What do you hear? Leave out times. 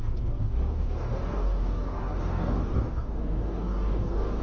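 Caterpillar 426 backhoe loader's diesel engine running, heard from inside its cab as the machine drives off, with the engine speed rising and falling with the throttle.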